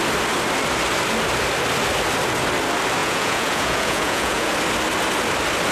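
Loud, steady din of several motorcycle and car engines running hard as they circle the vertical wooden wall of a Well of Death stunt drum. The noise drops briefly near the end.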